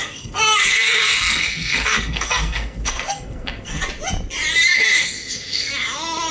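A baby laughing and crying in wavering, high-pitched bouts, three times.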